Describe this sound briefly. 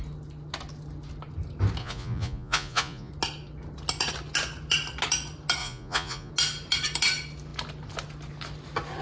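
A metal spoon taps, clinks and scrapes against a ceramic bowl and an air fryer basket as a chopped pork mixture is spooned in and spread. The sharp taps are irregular and come in clusters, over a low steady hum.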